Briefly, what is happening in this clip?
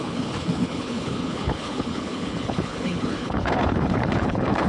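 Passenger train coach running along the track.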